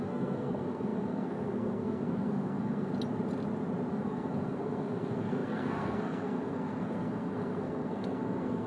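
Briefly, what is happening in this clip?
A car driving in motorway traffic: steady engine and tyre noise with a low hum.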